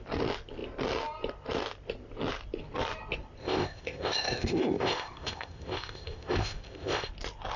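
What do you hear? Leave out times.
Crunching and chewing of crisp fried perilla leaves crusted with seeds in chili crisp, a close run of sharp, crackly bites one after another.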